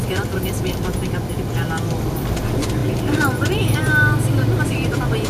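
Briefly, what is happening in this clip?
Inside a slow-moving car: a steady low engine and road rumble, with indistinct voices over it.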